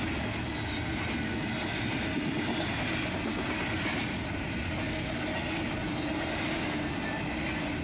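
Union Pacific freight train's double-stack container cars rolling past at speed: a steady, loud rumble of steel wheels on the rails with some clickety-clack.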